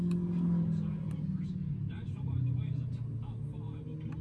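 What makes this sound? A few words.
generator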